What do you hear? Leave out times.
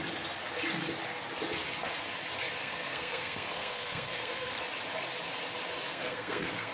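Bathroom tap running steadily into a sink while a face is rinsed with lukewarm water. The hiss of the stream dips briefly a few times.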